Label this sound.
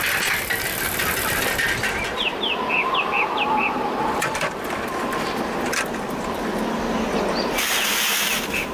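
birds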